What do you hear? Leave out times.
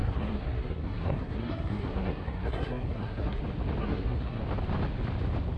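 Wind buffeting the microphone over the steady running noise of a passenger train in motion.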